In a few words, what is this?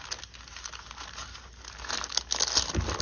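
paper handling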